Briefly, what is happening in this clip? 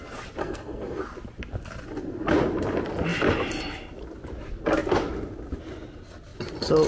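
Handling noises as a person lies down on a plastic mechanic's creeper and slides under a truck on concrete.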